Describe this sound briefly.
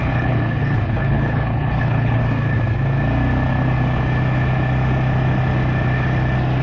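Quad bike engine running steadily under way, heard close up from the rider's seat, with a constant low hum and a haze of ride and wind noise.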